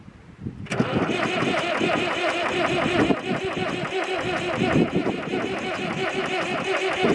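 David Brown 996 tractor's diesel engine cranking on the starter motor, cutting in suddenly about half a second in and turning over steadily with a fast, even rhythm. The engine has stood unused for about ten years.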